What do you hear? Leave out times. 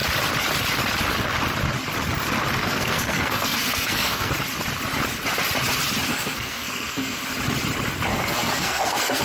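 Express train carriage running at speed, heard from an open door: a steady rumble and clatter of wheels on the rails with wind rushing past.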